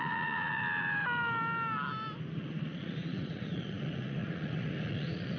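A boy's long held scream from an anime soundtrack, breaking off about two seconds in, over a low steady rumble that carries on alone afterward.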